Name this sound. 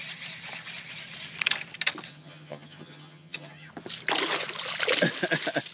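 fish splashing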